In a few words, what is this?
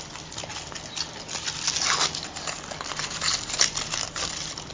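foil wrapper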